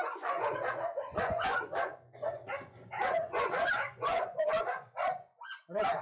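Dog barking repeatedly in short, sharp barks, about two a second, easing briefly near the end.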